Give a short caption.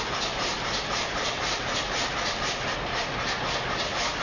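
Large old stationary multi-cylinder diesel engine running steadily, its firing strokes making an even, fast rhythmic beat over a steady low hum.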